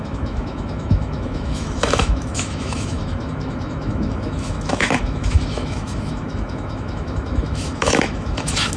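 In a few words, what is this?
clicks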